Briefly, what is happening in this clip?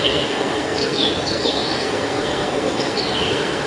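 Willow tit singing: short, high whistled notes that slide downward, in scattered groups, over a steady low background noise.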